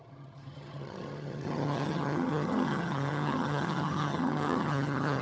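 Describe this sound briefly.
Enduro dirt bike engine revving as the bike ploughs through a flooded pond.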